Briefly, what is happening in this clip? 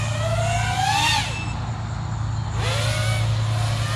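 FPV racing quadcopter's 2306 brushless motors whining in the air.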